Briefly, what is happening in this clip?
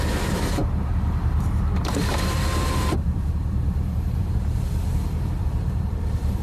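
Power sunroof motor of a 2015 Porsche Panamera Turbo running in three short spells with a faint whine, each spell stopping with a click, as the glass panel opens and tilts.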